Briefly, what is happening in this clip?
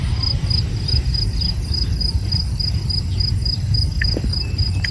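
Insects chirping in the grass: a steady, evenly spaced high-pitched chirp that keeps up without a break, over a faint low rumble.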